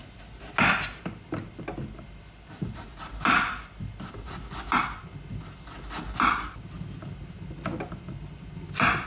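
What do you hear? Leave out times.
Chef's knife cutting carrot on a bamboo cutting board: a few separate strikes.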